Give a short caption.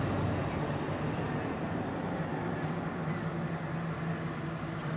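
Diesel-electric locomotives running under low throttle, a steady engine drone that swells and shifts pitch slightly as they move.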